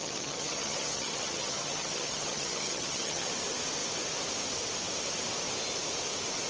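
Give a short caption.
Heavy tropical downpour: a dense, steady hiss of rain pouring down.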